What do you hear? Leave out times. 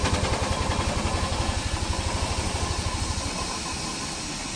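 Steam rollers and traction engines moving off under steam.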